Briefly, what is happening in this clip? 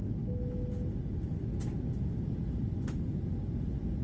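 Steady low cabin roar of a Boeing 737-800 on descent, its CFM56 engines and the airflow heard from inside the cabin at a window seat.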